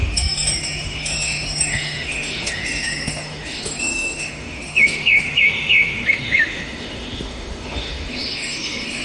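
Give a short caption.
Small birds calling outdoors: repeated runs of short, quick chirps that come and go through the whole stretch.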